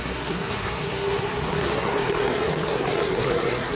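Tractor towing a water tanker trailer crossing close by, its diesel engine running with a steady drone that swells as it passes, over light street traffic.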